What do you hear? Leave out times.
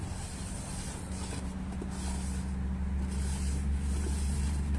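Upturned cups slid and set down on a wooden tabletop.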